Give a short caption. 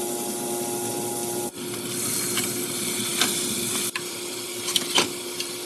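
Food cooking in a frying pan: broccoli tipped from a rustling plastic bag onto browned sausage, food sizzling, and a utensil scraping and stirring pasta in the pan, with scattered knocks. A steady electrical hum runs beneath.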